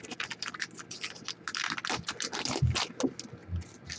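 Foil trading-card pack wrappers crinkling, and the cards clicking and sliding against each other as a pack is opened and handled: a run of quick crackles and clicks, busiest in the middle.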